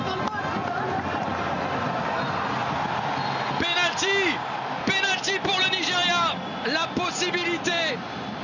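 Stadium crowd noise: a steady din of many voices, with loud shouting from the stands in several bursts from about halfway through.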